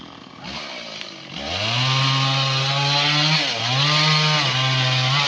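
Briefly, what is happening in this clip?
Two-stroke Stihl chainsaw cutting through a mahogany log, its engine pitch wavering as the chain bites under load.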